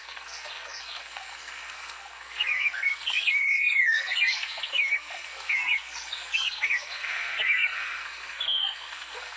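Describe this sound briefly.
Songbirds chirping and singing, many short, quick calls over a steady background hiss.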